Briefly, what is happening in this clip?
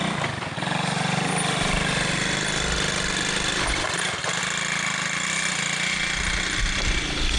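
Quad bike (ATV) engine running while riding over a rough dirt track, mixed with heavy wind rumble on the microphone.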